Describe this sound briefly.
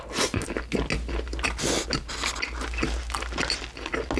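Close-miked chewing of soft bread, with many small wet mouth clicks and crunches.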